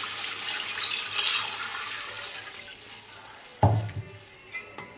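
Chicken stock being poured into a pot of oil and mashed tomatoes, splashing and fading out over about three seconds. About three and a half seconds in comes a single loud knock.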